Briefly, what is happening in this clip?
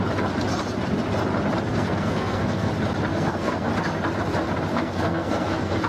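Excavator-mounted rotary drum cutter grinding steadily into a pale rock face.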